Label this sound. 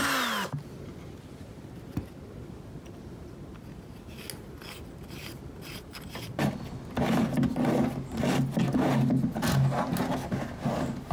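cordless drill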